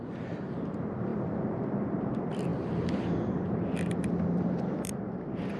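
Baitcasting reel being cranked while a small smallmouth bass is played in, with a few short clicks over steady outdoor noise and a faint low hum.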